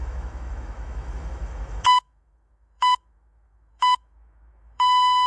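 Steady low rumble, then a workout interval timer counting down: three short high beeps a second apart and a longer beep about a second later, marking the end of the timed hold.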